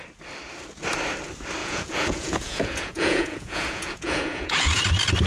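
Knocks and rustling as a 250 cc enduro motorcycle is handled in snow, then near the end its engine starts, catching and settling into a steady, fast, even running beat.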